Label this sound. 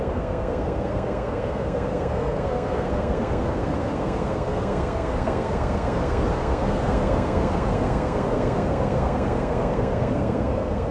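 wind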